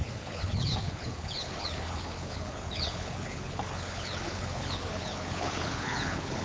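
Birds chirping in short, high notes scattered throughout, over a steady low rumble of wind on the microphone, with a couple of gusts in the first second.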